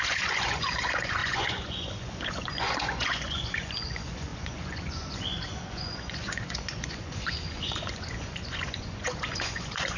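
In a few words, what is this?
water splashing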